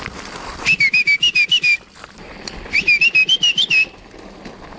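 Mountain bike disc brakes squealing in two bursts of about a second each while descending a rocky trail, a high, rapidly pulsing squeal that wavers in pitch, over the rattle of the bike on stones.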